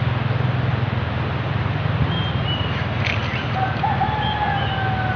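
A rooster crowing faintly once, a drawn-out, slightly falling call about three and a half seconds in, over steady outdoor background noise. A few short high chirps and two sharp clicks are also heard.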